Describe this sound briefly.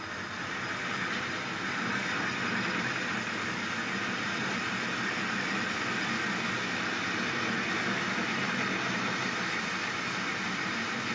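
Metal lathe running with a single-point tool cutting across the face of a model locomotive driving wheel, a steady cutting noise.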